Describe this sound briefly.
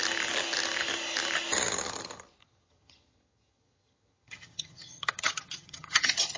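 Kenwood electric hand mixer running with its beaters whipping cream in a glass bowl.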